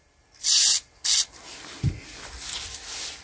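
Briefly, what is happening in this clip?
Aerosol gun-cleaning spray hissing onto a cloth patch on a cleaning rod.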